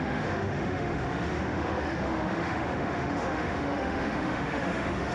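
Several dirt-track speedway race cars running at high revs around the oval, a loud continuous engine drone whose pitch wavers up and down as the cars circulate.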